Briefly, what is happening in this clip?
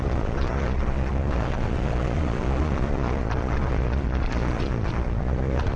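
Wind buffeting a bike-mounted GoPro's microphone during a descent at about 30 mph: a loud, steady low rumble of rushing air, with faint ticks of tyre and road noise.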